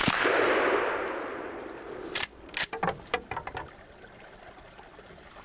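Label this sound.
rifle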